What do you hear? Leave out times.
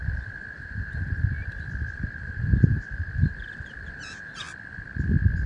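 Steady insect drone on one held pitch, over a low rumble that comes and goes.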